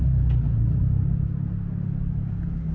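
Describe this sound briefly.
City street traffic: cars and trucks passing and pulling away with a steady low engine rumble.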